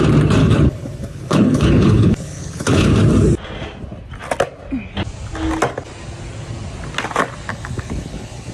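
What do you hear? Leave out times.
Skateboard wheels rolling loudly over concrete in several short runs.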